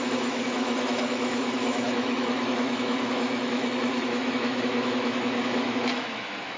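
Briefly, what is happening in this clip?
South Bend 9-inch metal lathe running under power, its tool cutting an aluminium pulley.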